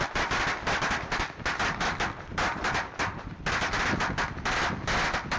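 A huge string of red firecrackers going off in a rapid, unbroken chatter of sharp bangs, many a second, very loud.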